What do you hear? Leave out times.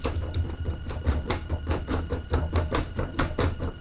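Homemade pinwheel wind generator, its child's-toy rotor on a direct-drive magnet-and-coil generator with no gearbox, spinning fast: a rapid rhythmic ticking over a low rumble.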